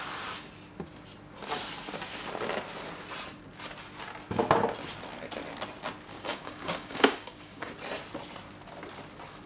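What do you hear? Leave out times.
Unboxing an espresso machine: the cardboard box, foam packing and plastic bag are handled with irregular knocks and clicks. There are stretches of rustling and crinkling as the bag is pulled off.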